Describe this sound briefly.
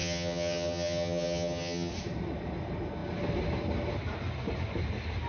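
Narrow-gauge steam train running, heard from an open carriage platform: a steady rumble of wheels on the track, with a thin squeal from the wheels coming and going.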